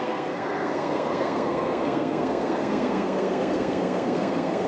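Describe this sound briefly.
Hanshin Railway electric train running in along the platform, its wheels and motors making a steady rumble with some wheel clatter.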